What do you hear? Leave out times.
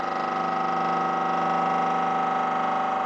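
Y81-130 hydraulic metal baling press running: a steady hum of several tones from its hydraulic power unit.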